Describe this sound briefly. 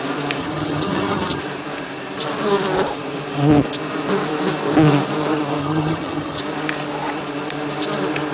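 Horseflies buzzing close by, a steady droning hum with a few soft knocks.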